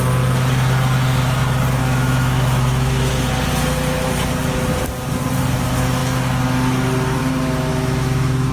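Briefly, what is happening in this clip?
Exmark stand-on commercial mower's engine running steadily at working speed while its blades mulch leaves.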